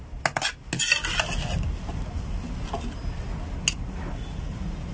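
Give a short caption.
Metal serving spoon scraping and clinking against a ceramic plate and a pan as cooked squash is spooned out, in short bursts.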